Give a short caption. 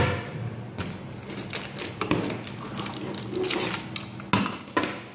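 Handling noise of cables and a plastic network video recorder on a desk: scattered clicks and knocks as plugs are fitted into the recorder's rear ports.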